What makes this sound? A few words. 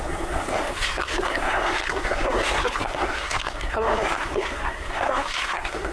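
wading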